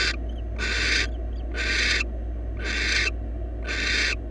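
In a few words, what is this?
barn owl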